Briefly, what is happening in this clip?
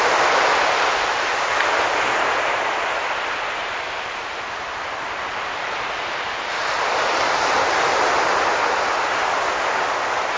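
Surf breaking on a shore.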